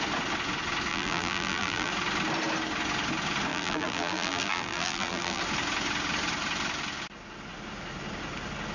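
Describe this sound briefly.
Mini excavator's diesel engine running while it works the ditch.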